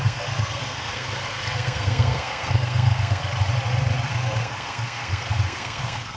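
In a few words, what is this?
vehicle engine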